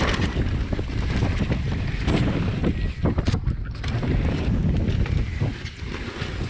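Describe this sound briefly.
Wind rumbling on a GoPro action camera's microphone as a mountain bike rolls fast down dirt singletrack, with tyre noise on the dirt and frequent knocks and rattles from the bike over bumps.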